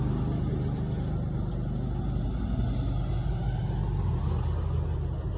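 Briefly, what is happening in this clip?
Fire trucks driving past.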